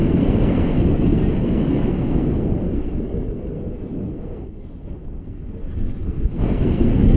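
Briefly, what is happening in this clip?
Wind rushing over the microphone of a camera held out on a selfie stick in paraglider flight.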